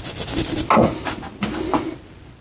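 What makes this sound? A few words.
shaft cleaning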